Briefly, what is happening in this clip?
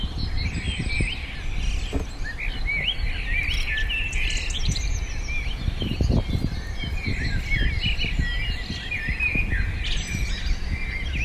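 Several small birds chirping and calling in quick, short notes, over a steady low rumble.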